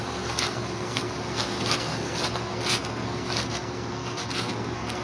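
Aluminium foil packets crinkling in irregular little crackles as a hand presses and handles them on a kettle grill grate, over a steady background hum.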